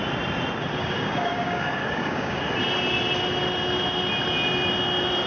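Steady city street traffic noise, an even wash of passing vehicles, with a few faint steady tones over it.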